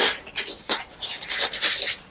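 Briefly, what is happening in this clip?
Cardboard SSD retail box being handled and opened, with the inner cardboard box slid out: irregular scraping, rubbing and sharp taps of cardboard.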